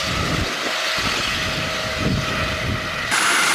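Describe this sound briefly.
Aérospatiale Dauphin helicopter running, its turbines and rotor giving a steady rushing sound with a high whine on top. The sound jumps abruptly a few times.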